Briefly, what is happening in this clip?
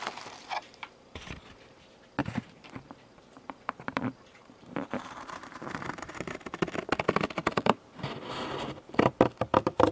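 Funko Pop cardboard box being pulled apart by hand, its side panel separated from the back panel: irregular bursts of tearing and scraping cardboard, with crackles and taps between them.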